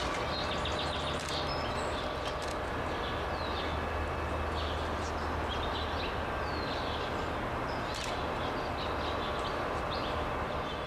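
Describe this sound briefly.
Outdoor ambience: a steady low rumble with faint bird chirps and scattered light clicks and knocks.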